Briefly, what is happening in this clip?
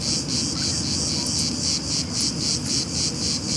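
A steady insect chorus.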